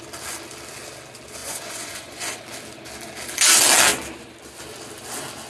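Soft crinkling of clear plastic packaging bags being handled, then a loud tear about three seconds in, lasting about half a second, as one bag is ripped open.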